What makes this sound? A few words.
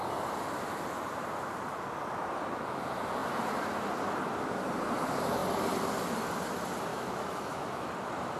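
road traffic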